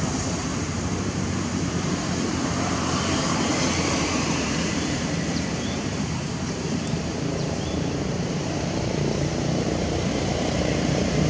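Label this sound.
traffic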